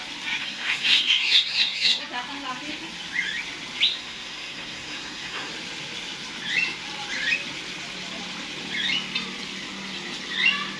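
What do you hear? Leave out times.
Caged songbirds in an aviary calling, with short chirps and squawks: a quick run of calls early on.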